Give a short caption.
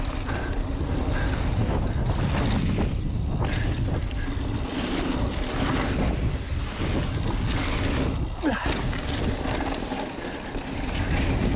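Wind rushing over the camera microphone and knobby mountain bike tyres rolling fast over dry dirt and gravel.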